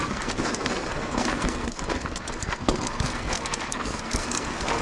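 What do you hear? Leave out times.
Mountain bike riding over rough singletrack: tyres rolling and crunching over dirt and rocks, with frequent clicks and rattles from the bike, under a steady low rumble of wind on the microphone.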